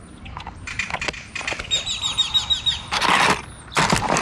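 Clicking and clattering of plastic tackle boxes and fishing lures being handled, loudest in two bursts past the middle. A rapid high chirping sounds briefly about one and a half seconds in.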